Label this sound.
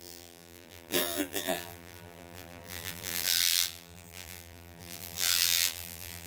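cough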